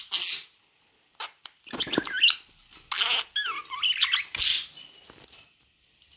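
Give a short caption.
Budgerigars chirping and chattering in quick, high-pitched bursts.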